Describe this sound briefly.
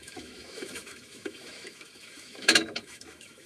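Sea water lapping against the wooden hull of an outrigger boat.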